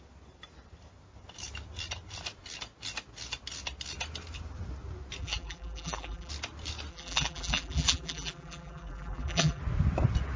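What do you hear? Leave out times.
Hand tool working on a metal spring seat: a run of quick, irregular metallic clicks and scrapes.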